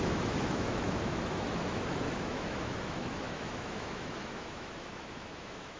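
Ocean surf rushing as a steady, even wash of noise, slowly fading out.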